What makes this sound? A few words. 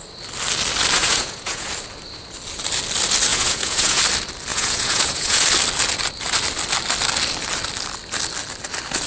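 rustling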